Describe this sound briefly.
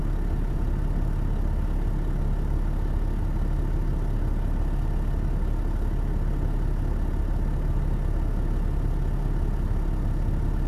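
Detroit Diesel Series 60 diesel engine of an MCI D4000 transit coach running steadily, heard from aboard the bus.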